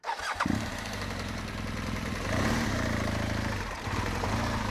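Adventure motorcycle engine running in first gear as the bike pulls away at low speed. The revs rise a little about halfway through, then settle back.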